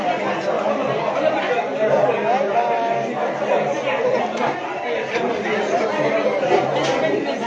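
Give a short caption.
A steady babble of many people talking at once in a large room, with no single voice standing out.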